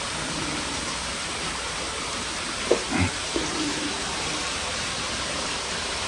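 A steady, even hiss with a few faint short sounds about halfway through.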